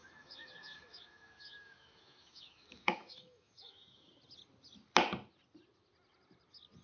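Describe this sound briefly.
Small birds chirping on and off throughout.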